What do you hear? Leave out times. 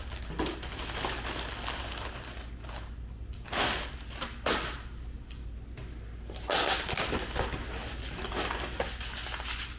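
A cardboard shipping box being unpacked: packing tape torn, cardboard flaps and a foam insert handled, and a plastic bag crinkling. The sounds come in irregular rustles and tears.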